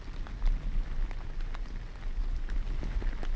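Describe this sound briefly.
White cotton gloves rubbed together close to the microphone, a dense, crackling rustle that swells and fades unevenly, with scattered sharper crackles.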